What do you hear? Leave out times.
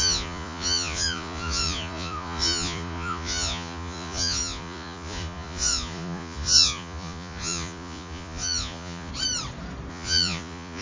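Newborn kitten mewing over and over.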